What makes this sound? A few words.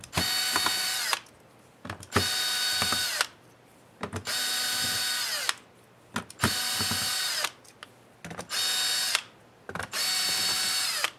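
cordless drill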